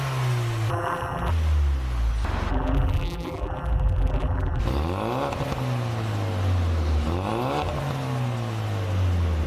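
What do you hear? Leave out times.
Ford Mustang 2.3L EcoBoost turbocharged four-cylinder running through a full stainless-steel valved exhaust with the valves closed.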